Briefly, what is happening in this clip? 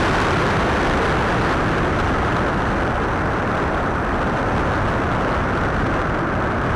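Loud, steady wind and propeller noise from an FPV model aircraft in flight, recorded by its onboard camera, with a faint motor hum underneath.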